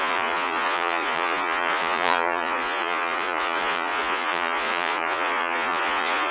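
W & H tilt-tray sortation conveyor running: a steady, even rush of machine noise, with a short rising squeal about two seconds in.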